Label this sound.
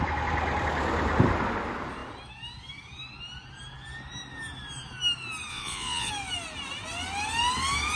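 police siren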